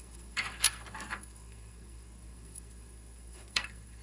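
A slime-filled plastic piping bag being handled: a short spell of plastic rustling and crinkling about half a second to one and a half seconds in, then two sharp clicks near the end.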